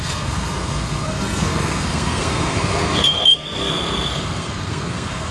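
Motorcycle engine running low and steady at crawling speed in street traffic. About three seconds in, a vehicle horn honks: two quick toots, then one held for about a second.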